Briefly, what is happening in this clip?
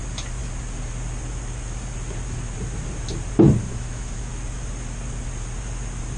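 Hard objects knocking and clinking as tools and parts are handled and set down at a stopped wood lathe.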